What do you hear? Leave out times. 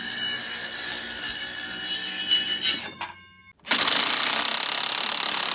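An 18 V cordless circular saw running with a steady motor whine as it cuts the rotten wooden edge of a door.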